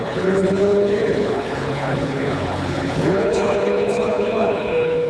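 A voice calling out loudly over steady background noise in a large hall.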